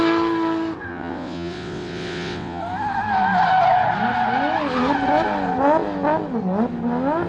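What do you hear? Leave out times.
Drift cars sliding at full throttle, engines held high in the revs with tyres squealing and skidding. First a Toyota Chaser.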